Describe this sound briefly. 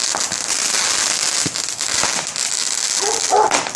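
A small 16-shot consumer firework cake firing: several sharp shots at irregular intervals, over continuous crackling from the bursts.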